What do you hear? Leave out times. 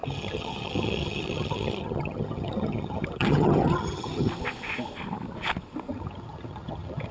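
Scuba diver's regulator breathing heard underwater.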